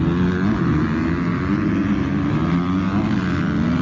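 A pack of motocross dirt bikes revving their engines together and pulling away from the start gate, several engine notes overlapping and rising and falling in pitch.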